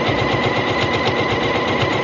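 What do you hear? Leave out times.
Pfaff Quilt Ambition 2.0 computerised sewing machine stitching a zip into fabric with its zipper foot.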